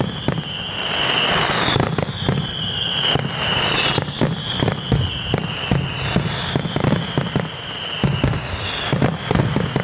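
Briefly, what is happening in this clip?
Aerial fireworks display by the Luigi Di Matteo pyrotechnics firm: rapid shell bursts and bangs over dense crackling.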